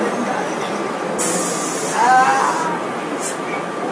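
Steady rumble and hiss of a city bus interior, with a short burst of hiss about one and a half seconds in and a brief high-pitched vocal cry about two seconds in.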